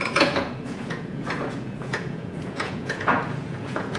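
Irregular light metallic clicks and taps from handling at a manual milling machine while it is being set up for the next drilling step.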